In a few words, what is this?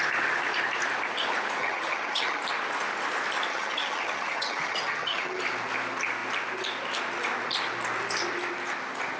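applause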